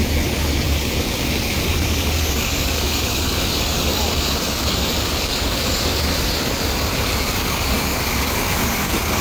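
Steady rushing hiss of water pouring from a stone fountain's carved animal-head spouts into its pool.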